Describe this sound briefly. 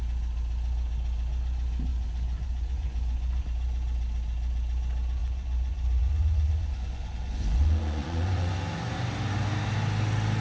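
MGB GT's 1.8-litre B-series four-cylinder engine, warmed up, idling steadily, heard from inside the cabin.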